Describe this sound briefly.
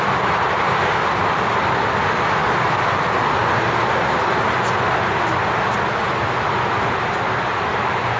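Steady road traffic noise.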